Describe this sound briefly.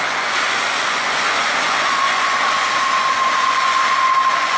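An Emirates Boeing 777's twin jet engines, a roar that grows steadily louder as thrust builds on the runway.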